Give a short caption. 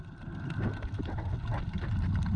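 Underwater recording: a steady low rumble with the drone of a boat engine carried through the water.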